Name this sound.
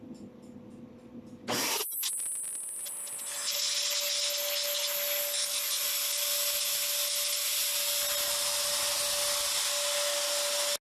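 fogger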